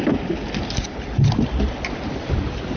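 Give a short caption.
Scattered metallic clicks and a few sharper knocks from needle-nose pliers working a minnow lure's treble hooks out of a corvina's mouth, over a steady low rush of wind and water on an open skiff.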